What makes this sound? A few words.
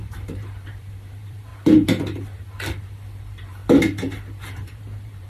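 water bottle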